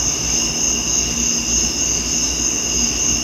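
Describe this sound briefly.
Night insects trilling steadily at several high pitches, the highest a fast pulsing trill, over a steady rush of rain.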